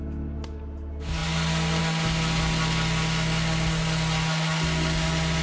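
Parkside orbital sander starting up about a second in and then running steadily, a constant motor hum under the hiss of 120-grit paper sanding a mahogany board.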